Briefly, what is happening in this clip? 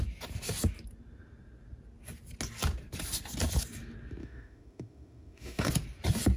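Large illustrated cards from a spellcasting deck being handled one after another.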